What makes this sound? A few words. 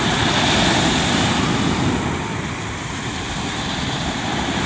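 ocean waves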